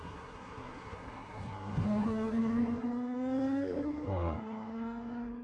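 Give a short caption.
2018 Audi RS 4 Avant's 2.9-litre twin-turbo V6 accelerating past under load.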